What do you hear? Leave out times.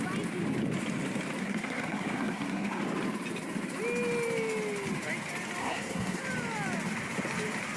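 Ride-on miniature train running along its track: a steady rumble with irregular rattling from the cars, and short voices of passengers over it.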